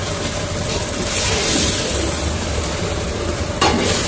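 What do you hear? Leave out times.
Pomfret steaks sizzling in shallow oil in a flat metal pan.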